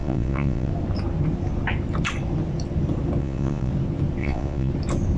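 A mouthful of McDonald's BBQ Beef Burger being chewed with the mouth closed, close to the microphone: soft, wet mouth sounds with scattered small clicks and smacks, a few of them sharper.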